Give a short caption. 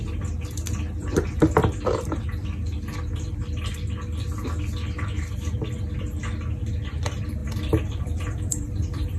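Small clicks and knocks from handling a pack of cylindrical lithium-ion cells as a BMS board is fitted on top.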